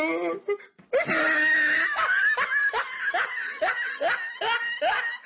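Someone laughing hard in a high voice, in short rising bursts about two or three a second, cutting off suddenly near the end.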